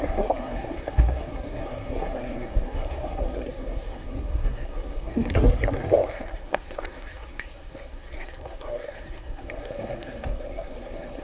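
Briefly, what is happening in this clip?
Muffled gurgling and bubbling water heard through a camera held under water.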